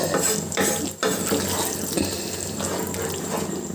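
A spatula stirring and scraping thick, creamy curry gravy in a pan, with a few short sharp scrapes over a faint sizzle from the simmering gravy.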